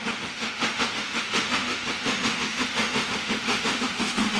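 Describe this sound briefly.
WD Austerity 2-8-0 steam locomotive No. 90733 working a passenger train past at close range: rapid, even exhaust beats and the clatter of the coaches over the rail joints.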